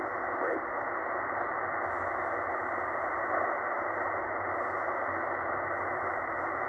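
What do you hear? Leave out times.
Tecsun H-501x shortwave receiver tuned to 7268 kHz lower sideband, giving out a steady rushing static with no voice coming through. The static has no highs, cutting off sharply above about 2 kHz.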